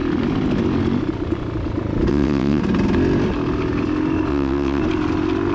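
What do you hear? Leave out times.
Dirt bike engine under way on a wooded trail, its pitch rising and falling over and over as the throttle is opened and closed.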